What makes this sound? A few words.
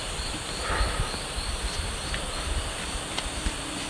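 insect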